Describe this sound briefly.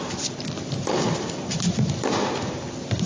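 Tennis rally on an indoor hard court.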